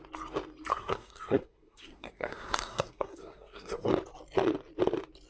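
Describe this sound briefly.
Close-up crunching and chewing of frozen blue ice bitten off a slab.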